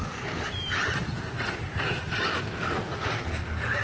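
A run of faint, irregular mechanical clicks and ticks. Near the end, the whine of a Traxxas brushless 4S RC truck's motor starts to rise as the truck approaches at speed.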